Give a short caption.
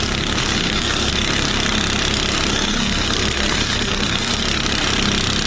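Heavy truck diesel engine running hard with a loud rapid clatter.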